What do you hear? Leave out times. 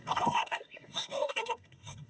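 A young child's high-pitched voice in several short calls and babble, without clear words.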